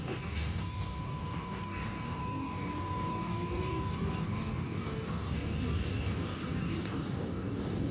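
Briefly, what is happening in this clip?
Interior of an Alstom Citadis X05 light rail tram running along its track: a steady low rumble of wheels on rail.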